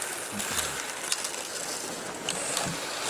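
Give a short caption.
Slot cars running on a plastic track.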